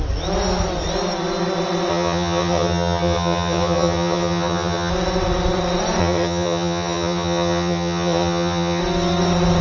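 Propellers of small quadcopter drones whining and buzzing as they are flown, with several pitches drifting and gliding as the motors speed up and slow down.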